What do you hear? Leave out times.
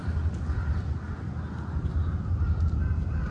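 A bird calling with harsh, drawn-out calls over a steady low rumble.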